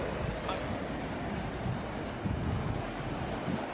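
Melted butter sizzling steadily in a cast-iron skillet on a propane camp stove, with wind rumbling on the microphone.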